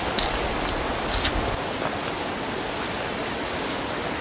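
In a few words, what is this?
cricket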